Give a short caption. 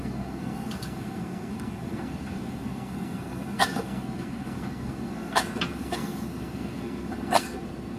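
JCB 3DX backhoe loader's diesel engine running steadily while it digs soil and loads a dump truck.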